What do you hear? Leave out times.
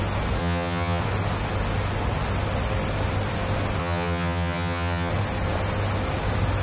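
Night insect chorus: a steady high trill with a regularly pulsing chirp, over a low steady hum.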